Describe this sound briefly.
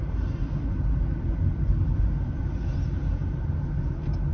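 Steady low road and engine rumble of a moving car, with faint ticking in the later part.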